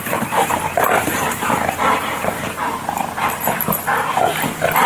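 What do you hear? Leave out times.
Two golden retrievers play-fighting, giving short, irregular play growls as they wrestle.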